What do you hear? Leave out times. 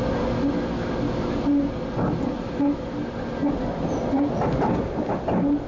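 Metrolink commuter train running along the track, heard from inside a passenger car: a steady rumble with a constant hum, broken by scattered short knocks from the wheels and rails.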